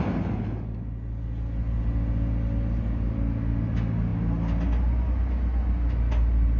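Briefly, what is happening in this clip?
Excavator's diesel engine running steadily while its demolition multiprocessor pulls down a building, with two spells of crashing, crumbling masonry and debris.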